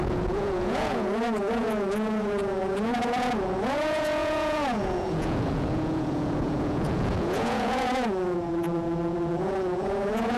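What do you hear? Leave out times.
Racing quadcopter's brushless motors (Cobra 2206, 2100 kV) spinning HQ 5x4.5 bullnose props, heard from the onboard camera: a loud, steady whine whose pitch swoops up and down again and again with the throttle.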